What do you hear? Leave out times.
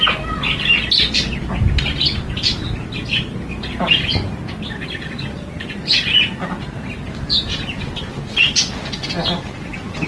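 Backyard birds chirping in many short calls.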